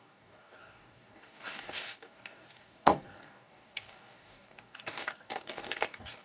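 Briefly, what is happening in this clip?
Hands handling PEX tubing and a brass fitting: scattered rustles, taps and clicks of plastic pipe and metal parts.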